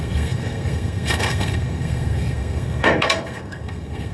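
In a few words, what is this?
metal clinking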